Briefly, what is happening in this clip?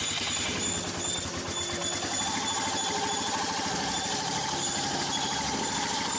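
Motorcycle engine running as the bike is ridden, its firing pulses rapid and even.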